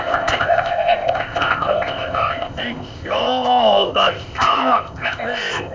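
Speech: voices talking, over a faint low steady hum.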